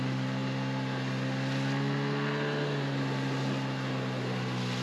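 Small outboard motor on a dinghy running steadily under way, a level engine hum with water and wind rush behind it.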